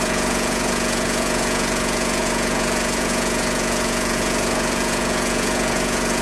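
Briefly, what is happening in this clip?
Steady machine drone with a constant hum and hiss, never changing in level or pitch.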